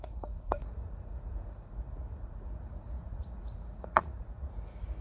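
A few scattered sharp clicks and knocks, the loudest one about three-quarters of the way through, over a low steady rumble.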